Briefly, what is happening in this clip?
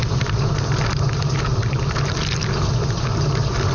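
Frigidaire Gallery dishwasher mid-wash, heard from inside the tub. Water from the spray arms is splashing and pattering hard against the dishes and racks close by, over the steady low hum of the wash pump.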